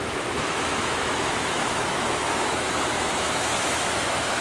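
Steady rushing of sea surf breaking on the rocks below, mixed with wind.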